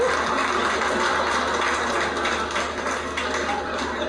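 Comedy club audience laughing and clapping, a dense crackle of many claps that slowly fades.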